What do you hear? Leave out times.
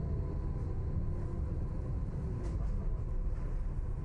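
Interior of a moving tram: a steady low rumble of the car running on its rails, with a faint steady whine and a few short clicks and rattles.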